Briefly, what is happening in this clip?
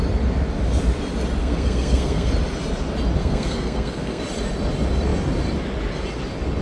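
Freight cars of a passing CN train rolling across a girder bridge: a steady heavy rumble of steel wheels on rail with some wheel squeal and clatter.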